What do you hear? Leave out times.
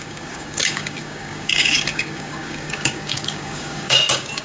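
Eggs knocked against the rim of a stainless steel mixing bowl to crack them open.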